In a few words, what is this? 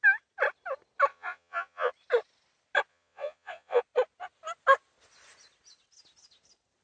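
turkey call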